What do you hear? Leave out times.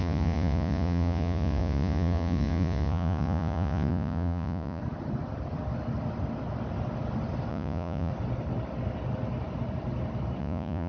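Diesel freight locomotives rolling slowly past: a steady engine and wheel rumble.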